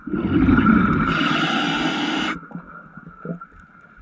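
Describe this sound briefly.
A scuba diver breathing through a regulator underwater.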